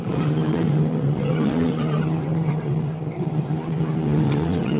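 A motor engine running with a steady low rumble, which cuts off suddenly at the end.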